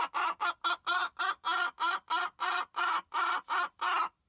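Hen squawking in a rapid, loud run of short calls, about four to five a second, with a brief pause near the end. She is a hen making a fuss because the nest box she wants to lay in is already taken.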